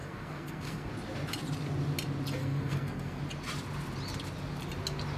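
Close eating sounds: chewing and mouth smacks with a string of short sharp clicks as chopsticks pick food from the plate, over a low steady hum.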